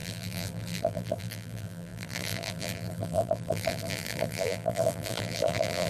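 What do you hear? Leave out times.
Handling noise from a Bucket Boss saddle leather pliers holder and a nylon belt strap.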